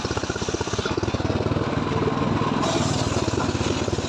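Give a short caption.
Engine-driven homemade circular saw bench ripping a mahogany log into planks. The engine drones steadily, and the blade's high hiss of cutting comes in three long passes.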